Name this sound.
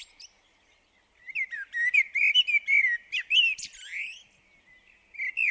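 bird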